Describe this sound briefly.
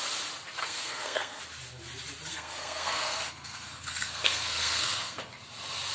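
Loose soil being scraped and spread with a hand tool, a rasping sound in repeated strokes.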